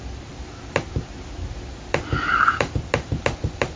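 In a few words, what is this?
computer clicks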